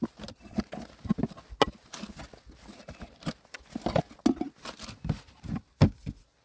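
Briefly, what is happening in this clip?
Wooden storage crate being handled: its wooden lid is moved and gear inside is rummaged and knocked about, giving irregular knocks and clatter.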